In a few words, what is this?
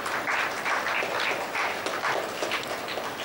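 taps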